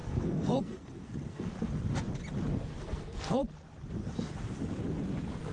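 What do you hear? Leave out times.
A llaut rowing crew pulling together at sea: oars dipping and splashing and water rushing along the hull, with wind buffeting the microphone.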